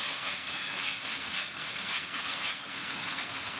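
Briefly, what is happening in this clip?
Minced meat and onions sizzling in a hot frying pan over a wood fire.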